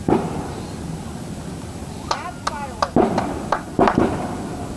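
Fireworks going off: one sharp bang, then a quick string of about seven cracks over two seconds, some trailed by short falling whistles.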